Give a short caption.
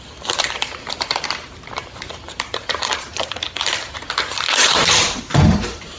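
Plastic packaging crinkling and tearing as it is unwrapped by hand.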